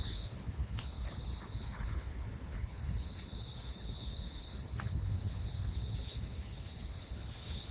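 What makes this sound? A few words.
insects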